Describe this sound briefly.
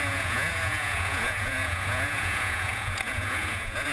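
Suzuki RM250 single-cylinder two-stroke motocross engine at race pace, its revs rising and falling over and over as the rider works the throttle and gears, with a few brief dips.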